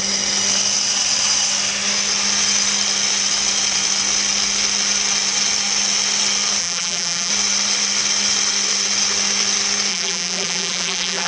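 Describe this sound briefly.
Small electric drill running at a steady speed, its bit grinding a 3 mm hole into an 8 mm ruby ball: a steady hum under a high, hissing whine.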